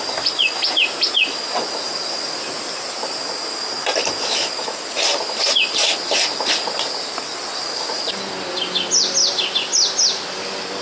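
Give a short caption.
Outdoor ambience of insects buzzing steadily.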